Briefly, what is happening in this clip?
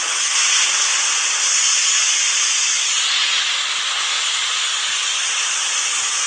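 Garden hose spray nozzle spraying a steady, loud hissing jet of water onto cardboard.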